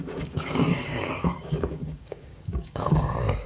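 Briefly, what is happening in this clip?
Plastic toy ponies being handled and moved about, giving several short rustling bursts.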